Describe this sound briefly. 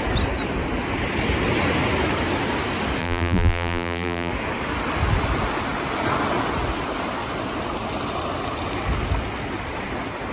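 Small waves breaking and washing up the beach in a steady hiss.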